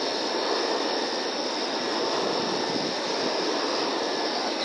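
A steady rushing hiss, with no distinct sound standing out from it.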